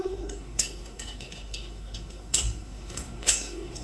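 Plastic Lego bricks clicking and knocking together as pieces are handled and fitted, a few separate sharp clicks, the loudest about two and a half and three and a half seconds in.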